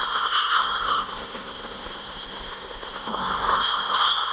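Surgical suction tip hissing steadily in the mouth during a wisdom tooth extraction, growing louder twice, near the start and again near the end, as it draws up fluid.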